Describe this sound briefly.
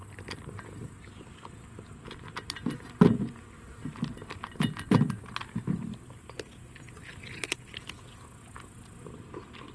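Domestic cat crunching dry kibble from a metal bowl, in irregular bursts of crunches with short pauses between.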